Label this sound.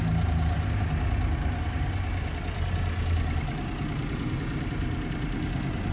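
truck engine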